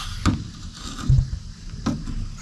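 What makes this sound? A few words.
handling noise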